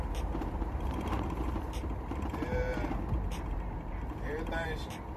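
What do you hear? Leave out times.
Road and engine noise inside a moving van's cabin: a steady low rumble.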